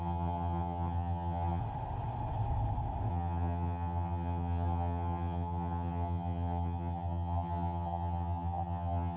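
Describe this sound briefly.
Los Angeles Metro subway train running through a tunnel, heard from inside the car: a loud, steady rumble.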